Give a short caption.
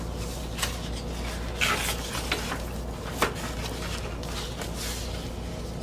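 A vinyl record being slid into its paper sleeve, with the cardboard jacket and printed insert handled: rustling paper with a few sharp taps and knocks.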